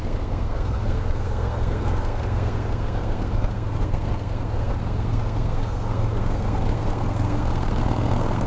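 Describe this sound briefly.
Harley-Davidson touring motorcycle's V-twin engine running steadily at cruising speed, with wind and road noise, picked up by a camera on the handlebars.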